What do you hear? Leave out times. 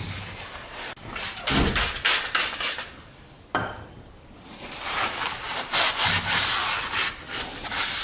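Paper towel rubbed briskly over greasy metal mill parts in quick wiping strokes, wiping grease off.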